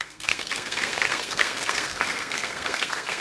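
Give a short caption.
Audience breaking into applause.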